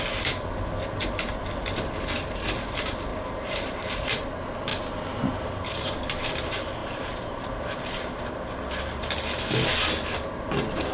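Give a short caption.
Metal paper clips clinking and plastic drinking straws tapping and rubbing on a wooden tabletop as they are pushed together into joints.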